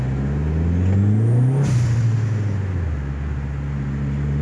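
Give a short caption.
Dodge SRT-4's turbocharged 2.4-litre four-cylinder engine heard from inside the cabin, accelerating hard with its pitch climbing and dropping at the gear changes.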